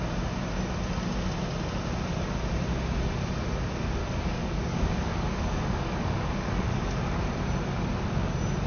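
Steady low rumble of road traffic and running vehicle engines, with no sharp events.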